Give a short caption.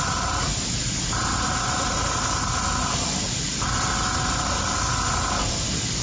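NEOECO SJ81 gravity-feed dual-action airbrush spraying paint: a steady airy hiss.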